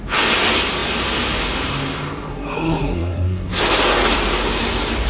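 Air blown steadily out through the lips around a pencil held in the mouth, twice, each blow about two seconds long: a beginner's clarinet embouchure exercise, blowing without pressure so the air passes freely.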